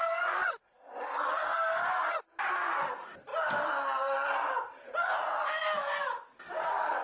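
Young voices screaming in a series of about six loud outbursts, each roughly a second long with short breaks between them, stopping shortly before the end.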